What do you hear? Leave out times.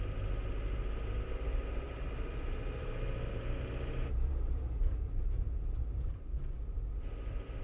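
2.0 turbo diesel engine of a 1993 Iveco Turbo Daily, laden with 800 kg, heard from inside the cab as the truck drives on.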